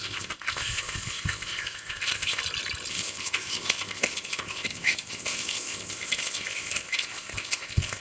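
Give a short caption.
Water running and splashing.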